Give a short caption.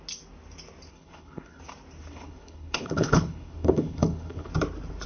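Screwdriver clicking and scraping as screws on a pistol are worked.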